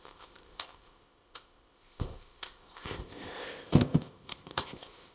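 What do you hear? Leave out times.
Small Phillips screwdriver working the screws out of a Dyson V8's plastic handle and battery pack, with scattered light clicks and plastic clatter.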